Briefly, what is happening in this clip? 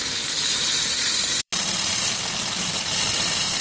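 Vintage Paul Zeyssolff Model B lawn sprinkler running: a steady hiss of its water spray, turning louder and uneven.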